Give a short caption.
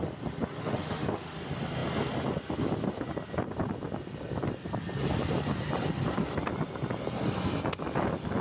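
Wind buffeting the microphone of a camera mounted on a moving motorcycle, mixed with the bike's engine and tyre noise.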